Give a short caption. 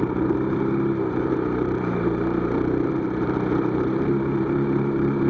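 Royal Enfield motorcycle engine running under load on a rough, rocky riverbed track. The pitch holds steady.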